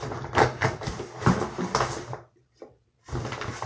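Clear plastic hair packaging crinkling and rustling in irregular bursts as the bag and hair are handled, cutting out to silence for about half a second just past halfway.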